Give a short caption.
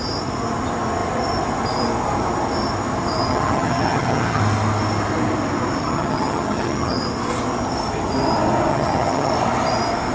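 Crickets chirping.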